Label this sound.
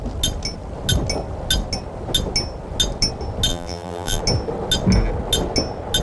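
crossing bell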